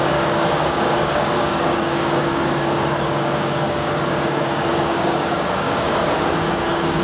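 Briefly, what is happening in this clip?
CMS 1800 compact wheat flour mill running on its first test run after assembly: a loud, steady machine drone with an even hum through it.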